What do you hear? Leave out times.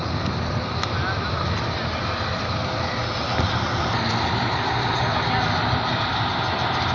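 Kato truck-mounted crane's diesel engine running steadily.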